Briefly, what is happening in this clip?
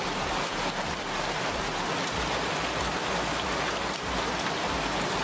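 Heavy rain falling steadily on corrugated iron roofs, with water streaming off the roof edges.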